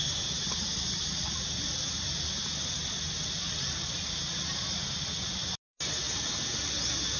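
Steady outdoor background ambience: an even, high-pitched drone over a low rumble. A short high squeak comes about a third of half a second in. The sound cuts out for a moment a little over five and a half seconds in.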